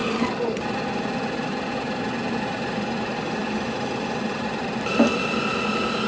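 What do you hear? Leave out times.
Microlux 7x16 mini lathe running with a steady motor whine while a drill bit is fed into a spinning aluminium rod.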